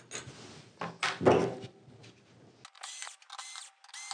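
A few handling knocks, then about three seconds in a cordless drill/driver runs in three short bursts, each rising in pitch, backing screws out of a TV circuit board.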